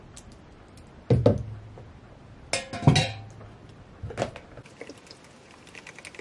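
Plastic spoon knocking and scraping against a plastic tub while stirring glue and water, with louder knocks about one and two and a half seconds in, then light quick clicks near the end.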